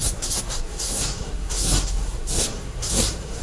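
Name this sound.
paintbrush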